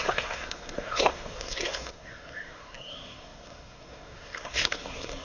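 Water sloshing and swishing in a gold pan as it is swirled and dipped, working sandy clay down to the gold. It swishes for about the first two seconds, goes quiet, then swishes again briefly about five seconds in.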